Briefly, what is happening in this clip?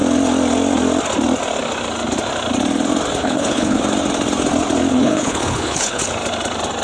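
Enduro dirt bike engine revving in short throttle bursts, rising and falling in pitch, as the bike picks its way over rocks on a steep trail.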